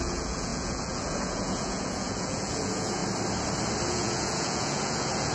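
Steady engine and road noise from inside a moving small passenger vehicle, a continuous rumble with tyre and wind hiss.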